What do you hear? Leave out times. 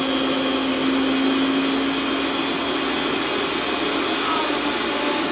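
Electric hand mixer on its stand running steadily, its twin beaters whipping a chilled cream mixture in a plastic bowl.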